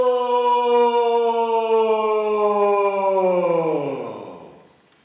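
A single voice holding one long chanted "aah" on a steady pitch, which then slides down and fades out about four seconds in, like a long sighed exhale.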